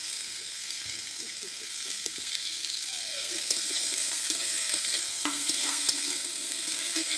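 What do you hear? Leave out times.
Potato and drumstick (moringa pod) pieces sizzling in oil in a metal wok while a metal spatula scrapes and clicks against the pan as they are stirred.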